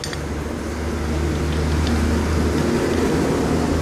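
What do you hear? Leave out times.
Motorcycle clutch parts clinking lightly a few times as they are handled and pulled from the clutch basket, over a steady low hum of machinery.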